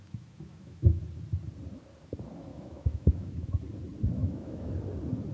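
A series of irregular, low thumps and bumps from a wired microphone being handled and passed along the panel table to the next speaker.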